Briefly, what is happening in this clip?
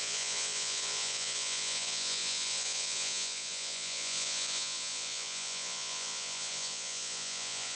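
MCA 600 portable band sawmill, driven by a 15 hp electric motor, running its bimetal band blade through a log in a steady sawing cut with a strong hiss.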